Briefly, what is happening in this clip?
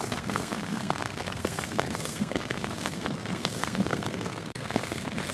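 Heavy rain hitting a tent, heard from inside: a steady hiss made of many small drop taps, with no let-up.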